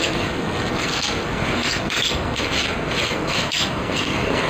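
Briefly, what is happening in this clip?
Emery cloth rubbed over a small piece of thin aluminium drinks-can metal in short, irregular scraping strokes.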